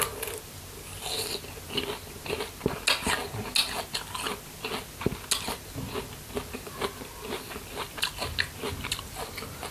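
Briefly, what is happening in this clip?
A person biting into and chewing crisp rose apples (wax apples): crunchy bites and wet chewing.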